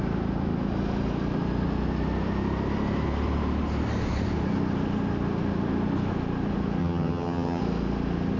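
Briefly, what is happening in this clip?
Go-kart engine heard from on board at racing speed, its pitch rising and falling as the kart accelerates along the straights and slows for the corners.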